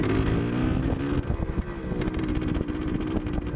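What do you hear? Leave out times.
Motorcycle engine running while riding, its revs rising and falling as the rider speeds up and eases off.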